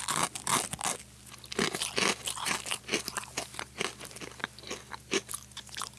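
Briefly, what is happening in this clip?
Crisp cookies being bitten and chewed: scattered sharp crunches, over a faint low hum.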